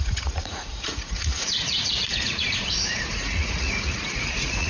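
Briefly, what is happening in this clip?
Songbirds chirping while dry twigs are handled and laid on an iron fire grate with light clicks and snaps.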